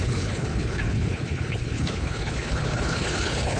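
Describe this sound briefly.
Road traffic heard from a moving vehicle on a city street: a steady engine and tyre rumble, with cars and scooters passing by now and then.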